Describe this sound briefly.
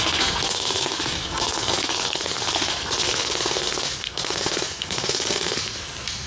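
Airsoft rifles firing: several bursts of rapid, evenly spaced shots mixed with single shots, and one especially loud crack late on.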